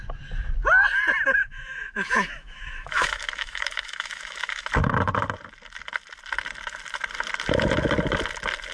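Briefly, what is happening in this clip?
Water gurgling and bubbling heard underwater as a spearfisher swims with a torch.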